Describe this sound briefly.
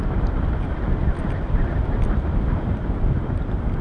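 Wind rushing over the microphone in paraglider flight: a steady low buffeting rumble, with a few sharp ticks scattered through it.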